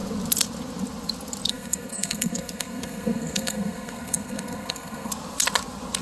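Wood fire crackling: faint, irregular snaps and pops from the burning logs, with two sharper pops close together near the end.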